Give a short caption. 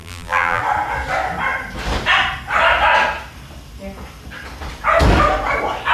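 Dog vocalizing off-camera in a series of pitched, wavering whines and yips with short gaps between them.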